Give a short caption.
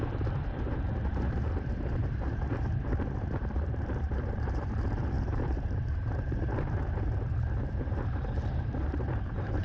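Steady low rumble of wind buffeting an action camera's microphone while riding a road bike, mixed with tyre and road noise.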